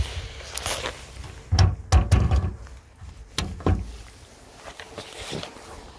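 Metal clicks and clunks from a chrome recessed T-handle latch on a trailer's steel storage box being worked by hand: a cluster of sharp knocks about two seconds in and two more a little before and at four seconds, with wind rumbling on the microphone.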